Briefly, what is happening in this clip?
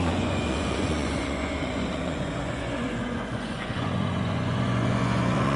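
Motorcycle engine under a rider on a race track, revving up in pitch in repeated surges and dropping off as the throttle closes, with wind rushing over the helmet-mounted camera.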